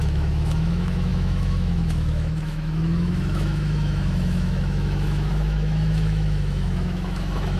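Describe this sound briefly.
UAZ 469 off-roader's 2.5-litre engine revving up and down over and over as it labours through deep mud and water.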